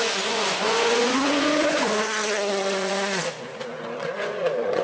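Rally car at full attack on a gravel stage: its turbocharged engine revs hard, climbing through the gears with a sharp drop in pitch at each shift, over the hiss of tyres on loose gravel. About two-thirds of the way through the revs fall away and the sound dips, then the engine picks up again near the end.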